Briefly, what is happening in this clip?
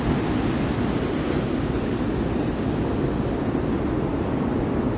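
Surf and wind on an open microphone.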